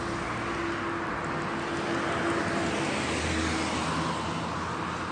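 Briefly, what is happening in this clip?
Road traffic on a street: car engines and tyre noise, with passing cars swelling and fading a few times.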